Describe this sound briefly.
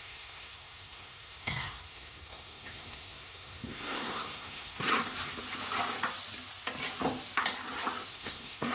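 Raw chicken pieces sizzling as they go into hot oil and fried masala in an aluminium pot.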